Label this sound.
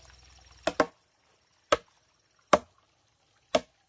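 chopping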